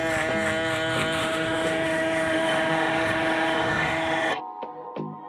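Cordless electric foil shaver running with a steady buzz as it is worked close against the skin below the fade line. It cuts off abruptly about four seconds in, leaving a few faint ticks.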